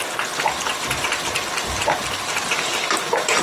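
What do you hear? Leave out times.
Cat lapping milk from a jar lid on the floor: faint, irregular soft ticks of the tongue.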